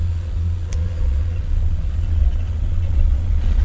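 Steady low rumble with one faint click about a second in.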